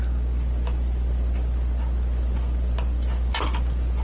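A utility knife trimming waxed flax thread flush against stitched leather: a few faint ticks, then a sharper click near the end. A steady low hum runs underneath.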